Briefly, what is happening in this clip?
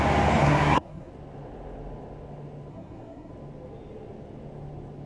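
Gondola station machinery running loud.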